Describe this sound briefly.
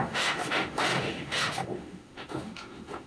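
Rustling and rubbing as papers and the lectern microphones are handled, coming in short irregular bursts.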